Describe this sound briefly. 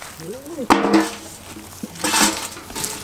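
Pumpkin chunks being picked up off the grass by hand and dropped into a container.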